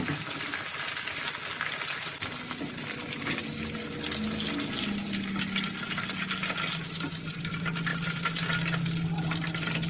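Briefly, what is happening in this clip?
Marinated chicken pieces deep-frying in hot oil in a pan, a steady crackling sizzle, with a spoon stirring and lifting the pieces through the oil.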